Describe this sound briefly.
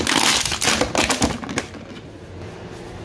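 Crinkling and rustling of paper and plastic being handled, with a few dull bumps.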